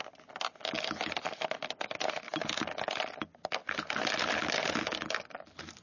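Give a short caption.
Maltesers chocolate malt balls rattling and clattering against the inside of a plastic tub as they are scooped out with a spoon and tipped into a glass bowl of cream.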